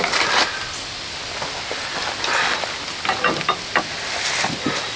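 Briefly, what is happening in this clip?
Light footsteps and small knocks of lumber being handled.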